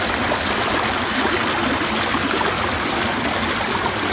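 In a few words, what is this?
stream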